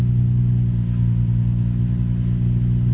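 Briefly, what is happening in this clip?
2005 Nissan 350Z's 3.5-litre VQ35DE V6 idling steadily just after a cold start, heard at the tailpipe through its A'PEXi aftermarket exhaust, with an even pitch that does not change.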